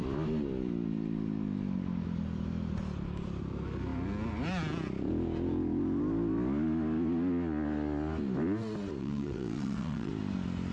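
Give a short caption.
Motocross dirt bike engine heard from a camera mounted on the bike. It revs up and falls away over and over as the throttle is opened and shut through jumps and turns.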